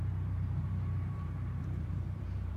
Helicopter - Mc Donnell Douglas 520N
Helicopter flying Mc Donnell Douglas 520N flying